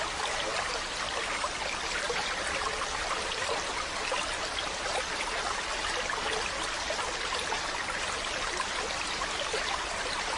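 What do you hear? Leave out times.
Stream flowing: a steady, unbroken babble of running water.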